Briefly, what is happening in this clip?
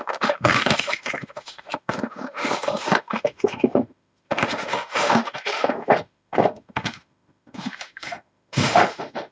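A 2012 Absolute Memorabilia football trading-card box being unwrapped and opened by hand: irregular crinkling and tearing of plastic wrap and cardboard.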